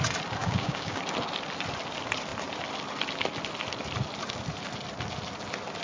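Bicycle tyres rolling over a gravel path: a steady crackle of small stones with scattered sharp clicks.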